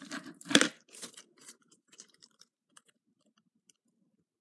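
Fluffy slime being stretched and squeezed by hand, crackling and popping wetly as air bubbles in it burst. The pops are thickest in the first two seconds, loudest about a second in, then thin out to a few faint ticks.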